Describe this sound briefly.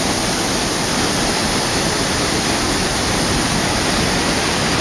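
Waterfall and river rapids: a steady, loud rush of water pouring over rocks.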